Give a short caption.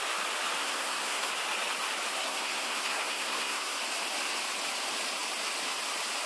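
Small waterfall splashing down over rocks into a pool: a steady, even rush of falling water.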